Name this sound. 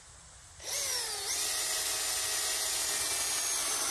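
chainsaw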